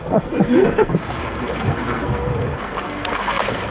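Brief indistinct voices, then the steady rush of moving river water, with a few sharper splashes about three seconds in.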